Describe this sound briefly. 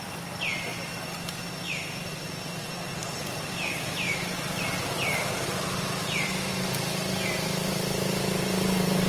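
A motor vehicle passes.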